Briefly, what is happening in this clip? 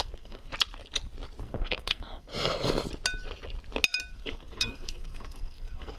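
Close-up eating sounds: chewing and crunching of spicy instant noodles and shrimp, with a few ringing clinks of chopsticks against the bowl.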